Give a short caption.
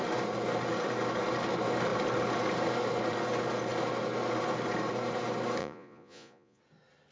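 Drill press motor running steadily while a 1/8-inch bit drills a test hole in a block of wood.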